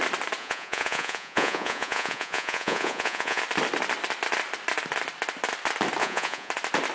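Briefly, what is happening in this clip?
Fireworks and firecrackers going off in a dense, unbroken barrage.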